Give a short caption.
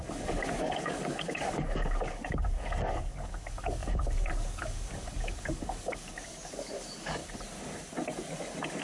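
Kayak paddling on calm water.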